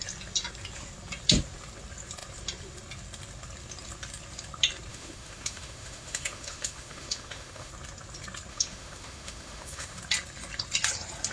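Battered chicken tenders deep-frying in a stockpot of hot oil: faint, irregular popping and crackling over a low sizzle, busier near the end as another battered tender is lowered into the oil.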